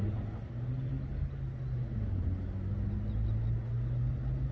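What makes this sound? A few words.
engine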